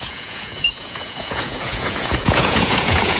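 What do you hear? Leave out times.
Footsteps crunching through dry leaf litter and brushing through undergrowth.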